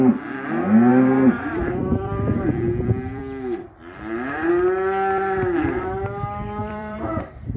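Beef cattle mooing: three long, loud moos, each rising and then falling in pitch, the last about three seconds long.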